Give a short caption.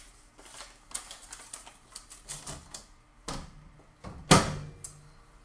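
Countertop microwave oven being handled: a run of sharp clicks and clacks as its door is worked and the dried paper is taken out.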